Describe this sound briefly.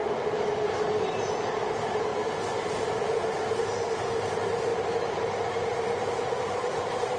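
A Shinkansen train, an E2 series set coupled to an E3 series, running past a platform in an underground station.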